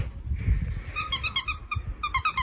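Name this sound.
puppy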